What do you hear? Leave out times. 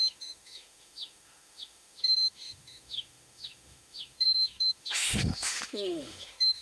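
Australian barking gecko calling.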